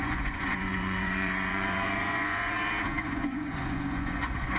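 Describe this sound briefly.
Race car's 12A rotary engine (first-generation Mazda RX-7, IT7 class) running hard under racing load.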